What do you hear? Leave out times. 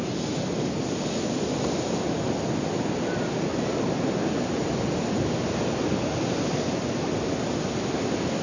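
Ocean surf breaking and washing up the beach, a steady rushing.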